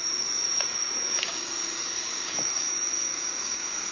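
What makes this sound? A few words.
heat gun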